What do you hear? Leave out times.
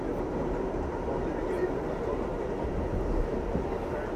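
Inside an R68A subway car running through a tunnel: the steady noise of the moving train, its wheels on the rails, with no breaks or distinct clicks.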